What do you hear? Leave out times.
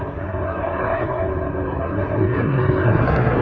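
Single-engine JF-17 Thunder fighter jet, its RD-93 turbofan roaring as it flies a display pass.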